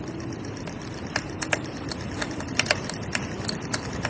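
Fishing reel ticking with irregular sharp clicks while a hooked fish holds the rod under load.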